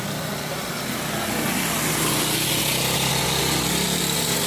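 A motor vehicle's engine running steadily, with a swell of engine and road noise that builds about two seconds in, is loudest near the middle, and eases off toward the end.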